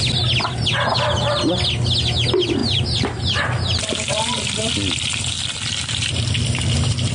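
Chickens calling in quick, high, falling cheeps for the first half. From about three and a half seconds in, garlic sizzles in hot oil in a wok.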